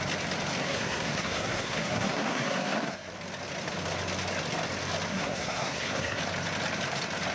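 Kubota DC70 combine harvester's diesel engine and machinery running steadily as it cuts ripe rice. The sound drops sharply about three seconds in and builds back up.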